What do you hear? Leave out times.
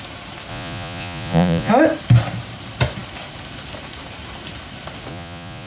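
Small banana fritters frying in hot oil in a nonstick pan, a faint steady sizzle.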